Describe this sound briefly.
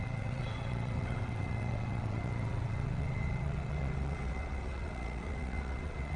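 R68 subway train standing at the platform, its equipment humming steadily under a thin high tone.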